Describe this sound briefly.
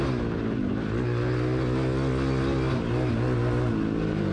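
Cannondale quad's single-cylinder four-stroke engine under way, revving up and falling back over and over as the throttle is worked through the gears.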